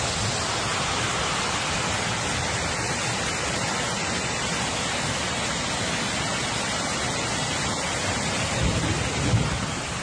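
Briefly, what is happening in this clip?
Floodwater rushing down a street as a steady, even noise.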